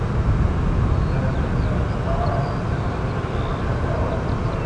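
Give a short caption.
Boeing 787 Dreamliner's twin jet engines in a display flypast, heard from the ground as a steady low rumble.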